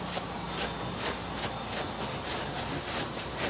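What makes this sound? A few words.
dog brush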